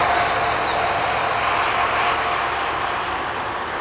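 Jet engines of an Airbus A321 airliner on final approach with gear down: a steady rushing sound with a faint whine, slowly growing quieter.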